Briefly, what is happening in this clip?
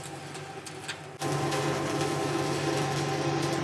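Shielded metal arc (stick) welding with a 1/8-inch Eagle 606 hardfacing electrode at about 120 amps: the arc crackles and sizzles steadily over a low hum.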